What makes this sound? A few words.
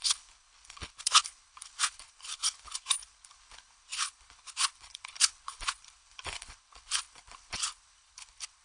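knife whittling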